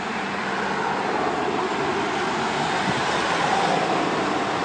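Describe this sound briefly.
Road traffic: a steady wash of car tyre and engine noise from a multi-lane city street.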